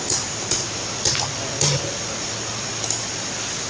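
Four faint computer clicks in the first two seconds, over near-silent room tone.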